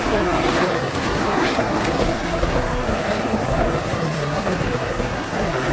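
Engine of an old soft-top 4x4 jeep running at low speed as it crawls over loose rocks, a steady, even mechanical noise.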